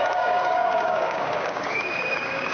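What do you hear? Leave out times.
Audience applauding, with long drawn-out cheering calls over the clapping.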